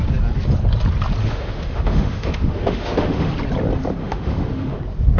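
Fishing boat's motor running low and steady, with wind buffeting the microphone.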